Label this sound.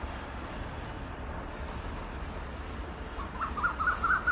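train and birds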